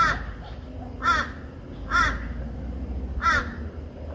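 A crow cawing, short calls repeated about once a second.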